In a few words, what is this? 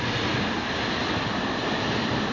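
freight train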